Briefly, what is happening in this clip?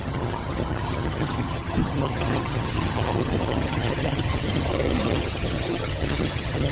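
Water rushing and gurgling along the hull of a Snipe sailing dinghy under sail, with a low rumble of wind on the microphone.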